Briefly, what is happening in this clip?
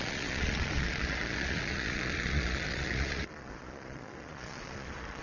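Vehicle driving on a wet dirt track with heavy wind buffeting the microphone, a steady low rumble under a rushing hiss.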